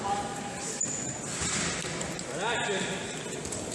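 Voices echoing in a large sports hall, one calling out near the end. About a second in there is one sharp, brief high squeak, with light footfalls of wrestling shoes on the mat.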